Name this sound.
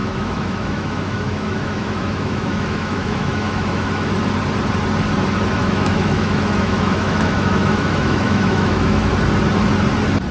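bakery machinery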